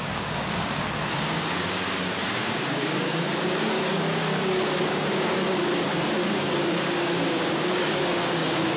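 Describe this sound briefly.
Light Modified pulling tractor's racing engine running loud.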